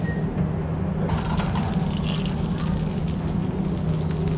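Steady commercial-kitchen background noise: a low hum under an even hiss, its high end brightening abruptly about a second in.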